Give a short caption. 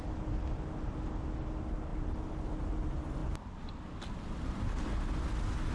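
City street traffic rumble.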